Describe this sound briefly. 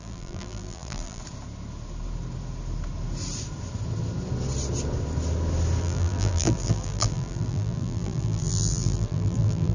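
Car driving, heard from inside the cabin.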